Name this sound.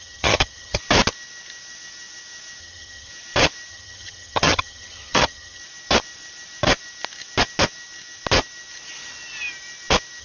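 sharpening wheel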